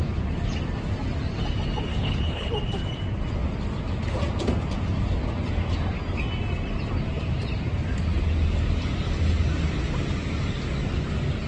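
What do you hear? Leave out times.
Steady low outdoor rumble.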